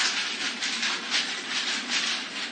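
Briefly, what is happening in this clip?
Scratchy rustling and irregular soft clicks of hands rubbing and kneading a man's scalp, hair and shoulders during a traditional massage.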